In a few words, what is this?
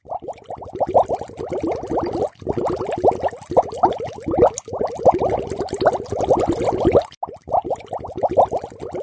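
water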